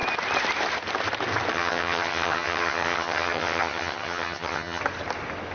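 Large indoor audience applauding, a dense patter of many hands clapping that thins out and softens over the last second or two.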